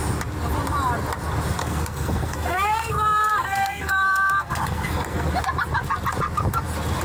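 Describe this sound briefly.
Voices talking over the steady low rumble of a moving car.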